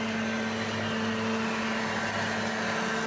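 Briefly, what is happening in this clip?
Hoover Junior U1104 upright vacuum cleaner running steadily with a constant motor hum.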